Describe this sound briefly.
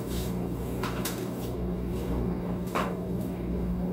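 Light, scattered clicks of a metal fork touching dishes and a plastic fruit container as fruit is picked up and set down.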